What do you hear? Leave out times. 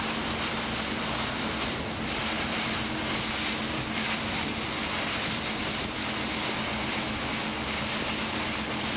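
Motorboat engine running steadily under way, a constant drone, over the rush of the churning wake and water.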